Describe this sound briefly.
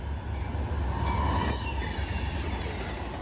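A GE P42DC diesel locomotive leading Amtrak's Lake Shore Limited approaches and passes close by at speed.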